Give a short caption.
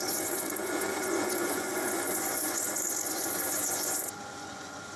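Myford ML7 lathe parting off an aluminium bar with a high-speed steel parting blade: a steady cutting hiss and chatter over the lathe's running hum.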